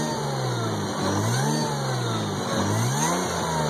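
Mazda KJ-ZEM 2.3-litre supercharged Miller-cycle V6 blipped by hand at the throttle linkage, revving up and settling back three times and picking up cleanly.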